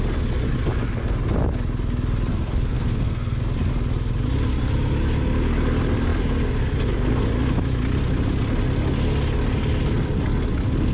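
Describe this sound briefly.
BMW R1250GS's boxer-twin engine running while the motorcycle is ridden, with a heavy, steady low rumble and scattered short knocks.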